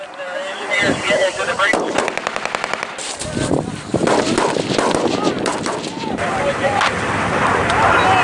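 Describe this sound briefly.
Small-arms fire from a squad of Marines' rifles.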